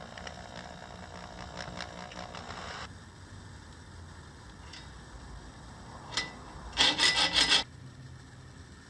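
An electric drill boring into a small wooden knife-handle block for about three seconds, running at a steady pitch. Near the end comes a quick run of loud scraping strokes from a hacksaw cutting wood.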